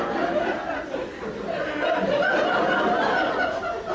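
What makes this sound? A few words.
audience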